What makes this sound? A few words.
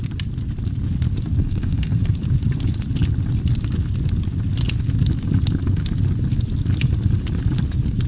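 noise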